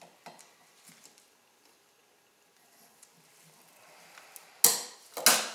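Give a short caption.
Hand work with metal pliers on a rubber boot of a steering shaft.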